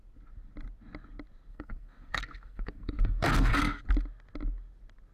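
Footsteps crunching through snow-covered brush, with scattered snaps and cracks of twigs and branches and one louder, longer crunching rustle about three seconds in.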